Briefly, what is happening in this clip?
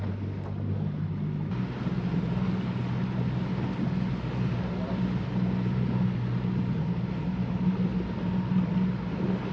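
Outboard motor of a small aluminium boat running steadily as the boat moves under way, with wind and water rushing past the hull.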